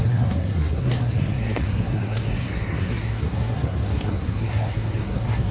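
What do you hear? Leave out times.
Insects trilling outdoors in one steady, high, even tone, over a low steady rumble.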